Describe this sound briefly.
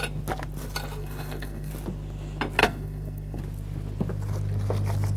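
Scattered light clinks and knocks of kitchen dishes and utensils being handled.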